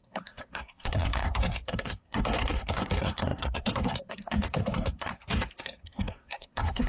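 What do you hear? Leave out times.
Typing on a computer keyboard: runs of rapid keystrokes broken by short pauses.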